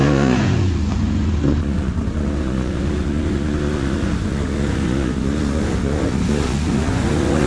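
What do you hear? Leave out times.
Can-Am Outlander 850 XMR ATV's V-twin engine revving up and down over and over under throttle on a muddy trail.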